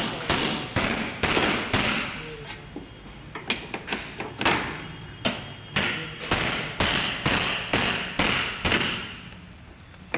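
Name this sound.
hammer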